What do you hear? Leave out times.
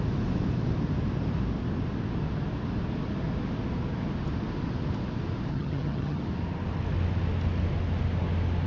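Wind rushing over the microphone of a moving bike, a steady rumble.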